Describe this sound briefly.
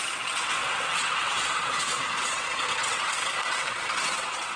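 Mamod SL1 live-steam toy locomotive running: a steady steam hiss with rapid exhaust chuffs and a fast, even clatter of the wheels on the track.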